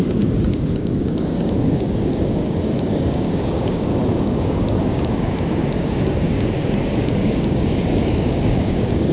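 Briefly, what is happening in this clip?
Ocean surf breaking on a beach, with wind buffeting the microphone: a steady, heavy rushing noise with a deep rumble underneath.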